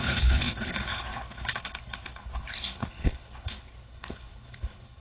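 A dense run of clicks and rustling in the first second, then a few scattered sharp clicks, two of them louder, about halfway through and a second later.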